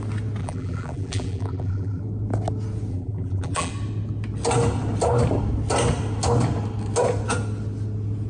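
Small V-shell (twin-shell) powder blender running, its drive giving a steady low hum as the stainless V-shell tumbles. A run of sharp knocks and clunks comes through the middle, the loudest about three and a half to seven and a half seconds in.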